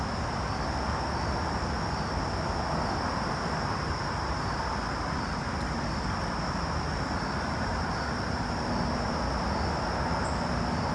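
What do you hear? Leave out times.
Steady high-pitched trilling of insects, pulsing slightly, over a low even outdoor background rumble.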